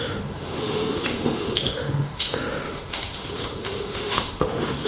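A person biting and chewing meat off a Chinese-style pork spare rib: faint eating sounds with a scattering of soft clicks.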